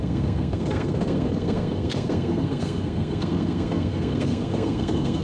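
Nerobergbahn water-ballast funicular car running along its rails: a steady rumble with a few sharp clicks from the wheels on the track, the loudest about two seconds in.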